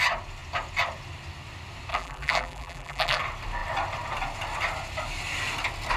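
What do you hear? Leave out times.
A low, steady engine idle.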